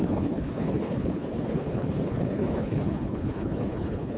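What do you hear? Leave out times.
Loud, even rush of wind buffeting the microphone and road noise from a camera outside a moving vehicle at road speed.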